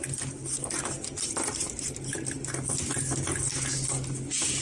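Plastic parts of a waterproof fiber-optic connector being twisted and fitted together by hand: many small quick clicks and scrapes, with a louder scrape about four and a half seconds in.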